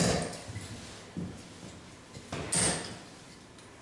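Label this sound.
dartboard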